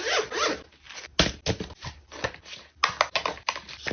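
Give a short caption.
Close-up packing sounds: zipping, the rustle of a clear plastic toiletry pouch, and clicks and knocks of small bottles and cases being handled and packed into a backpack.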